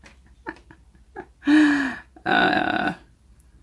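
A woman's short wordless vocal sound, a pitched 'mm' about halfway through, followed right after by a breathy exhale. Faint small ticks come before it.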